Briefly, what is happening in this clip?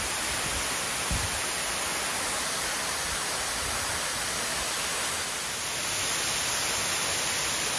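Waterfall splashing down a rock face into its pool.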